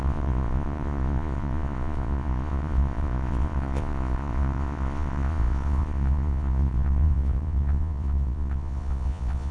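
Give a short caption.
Car driving noise from inside the cabin: low road and engine rumble that fades away as the car slows.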